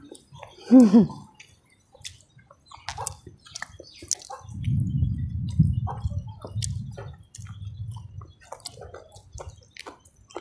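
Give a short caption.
Close-miked eating sounds: wet mouth clicks, lip smacks and chewing as fried carp, rice and raw vegetables are eaten by hand.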